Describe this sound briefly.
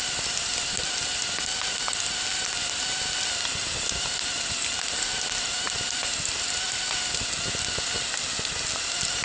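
Wood campfire crackling.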